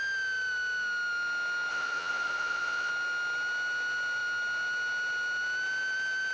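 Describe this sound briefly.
High-pitched whine of a small camera drone's electric propeller motors.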